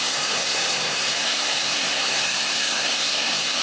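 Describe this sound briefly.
A narrow-gauge steam locomotive, the Welshpool and Llanfair's Joan, hissing steam steadily as it brings the last train into the station.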